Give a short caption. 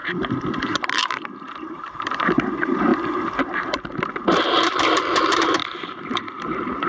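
Muffled swirling and gurgling of seawater around a camera held underwater on a selfie stick while snorkeling, rising and falling in surges with many irregular small knocks.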